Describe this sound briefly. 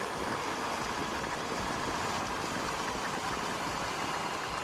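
Honda CB400 Super Four's inline-four engine running while riding, under a steady rush of wind and road noise on the action camera's microphone.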